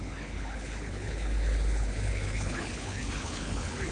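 Outdoor street noise on a wet high street: a low rumble swells to its loudest about one and a half seconds in, then eases back.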